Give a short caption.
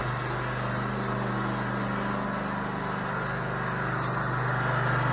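Toro zero-turn riding mower's engine starting.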